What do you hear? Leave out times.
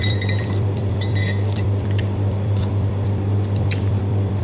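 Tableware clinking against ceramic.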